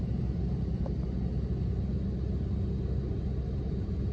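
Dodge Ram 2500's 5.9-litre 24-valve Cummins straight-six turbo diesel running steadily with the truck under way, heard from inside the cab as an even low rumble.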